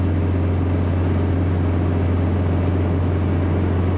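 Socata TB-9 Tampico's four-cylinder Lycoming piston engine and propeller droning steadily, heard from inside the cabin.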